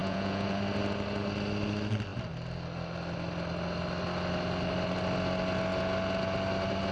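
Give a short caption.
Formula Ford's Ford Kent 1600 four-cylinder engine at racing speed, heard from the cockpit, with revs rising and falling with the throttle.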